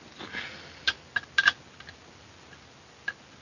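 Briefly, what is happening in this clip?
A screwdriver tightening screws in the plastic body of a 3D-printed Caliburn foam-dart blaster: a few faint, scattered clicks in two small groups, the screws being snugged up because they keep working loose.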